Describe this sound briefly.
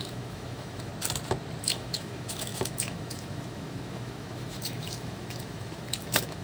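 Pomelo being pulled apart by hand and eaten: scattered small clicks and crackles of the pulp and pith tearing, with mouth sounds of chewing.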